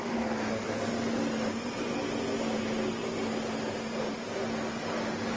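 Electric juicer blenders running with a steady hum, amid background chatter of people.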